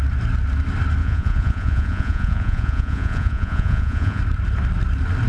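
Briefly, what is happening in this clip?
Twin-turbo Ford Modular DOHC V8 of a drag-racing Mustang idling with a rough low rumble.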